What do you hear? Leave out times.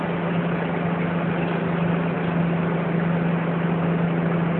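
Car cabin noise while cruising on a highway: a steady low engine drone with even tyre and road noise, no change in speed.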